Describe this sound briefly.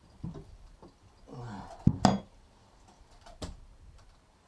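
Irregular knocks, thumps and clatter of fish and gear being handled on a fishing boat's deck.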